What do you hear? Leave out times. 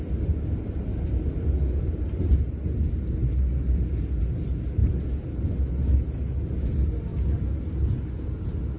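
Low, steady rumble of city trams passing close by on street track, with road traffic behind.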